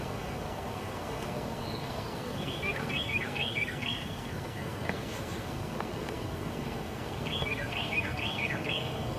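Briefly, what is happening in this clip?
Honeybees humming around an open hive.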